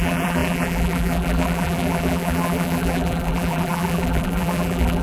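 A fishing boat's engine running steadily with an even, droning hum, with water from a deck hose splashing into the fish hold.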